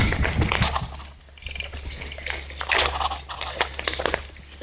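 Irregular crackling, rustling and clicks right on a phone's microphone, as the phone is handled or rubs against clothing while moving, with a quieter stretch about one and a half seconds in.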